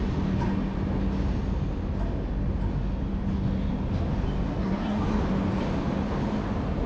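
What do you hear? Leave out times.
Express passenger train running on the track: a steady rumble and hum, with scattered sharp clacks of the wheels over rail joints.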